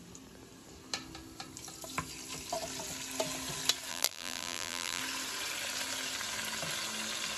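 Chicken pieces tipped into hot oil with garlic and onion, with a few knocks as they go into the pot, then a steady sizzle of frying that builds from about two and a half seconds in.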